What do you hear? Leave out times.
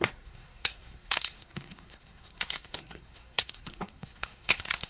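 Dyed gym chalk blocks being snapped and crumbled between the fingers: a run of dry, irregular crunches and crackles.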